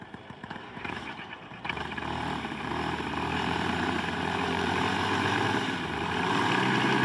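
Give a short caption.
Paramotor engine and propeller running at takeoff power, its pitch sliding slowly lower as the aircraft climbs away.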